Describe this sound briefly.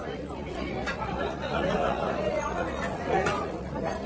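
Several people talking at once, a jumble of overlapping voices with no single speaker standing out.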